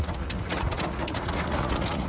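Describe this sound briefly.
Thunderstorm wind and rain: a steady low rush with many light ticks of scattered raindrops.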